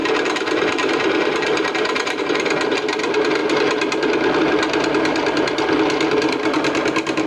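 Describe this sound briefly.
Old Craftsman drill press, converted for milling, running with an end mill taking a light five-thousandths pass across a metal block.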